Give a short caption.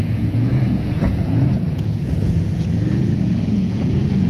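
Motorboat engines droning steadily over the wash of choppy, wake-churned water and wind on the microphone.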